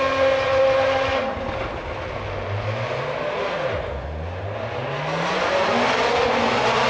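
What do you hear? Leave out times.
Hyundai i20 WRC hybrid rally car's 1.6-litre turbocharged four-cylinder engine revving hard on the road. Its pitch climbs through several gear changes and drops away under braking.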